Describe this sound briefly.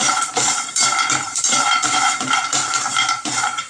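A slotted spatula scrapes and taps around a nonstick frying pan, stirring almonds as they roast in ghee.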